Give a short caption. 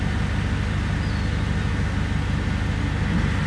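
Vehicle engine idling steadily, heard from inside the car.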